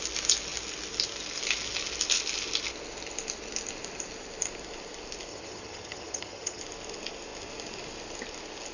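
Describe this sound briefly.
Potato kababs shallow-frying in a little oil in a nonstick pan: a faint sizzle with scattered small crackles and pops.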